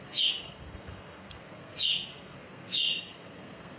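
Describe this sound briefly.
Pet budgerigar giving single sharp chirps, each falling quickly in pitch.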